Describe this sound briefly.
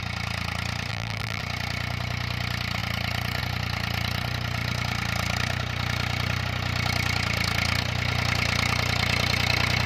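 Mahindra Yuvo tractor's diesel engine running steadily as it pulls a tillage implement through the soil.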